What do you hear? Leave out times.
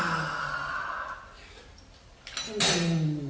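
A man groaning with strain as he finishes a set of dumbbell lateral raises.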